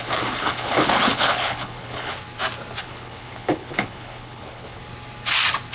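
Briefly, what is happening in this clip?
Clear tape being worked onto the EPP foam of a small flying wing.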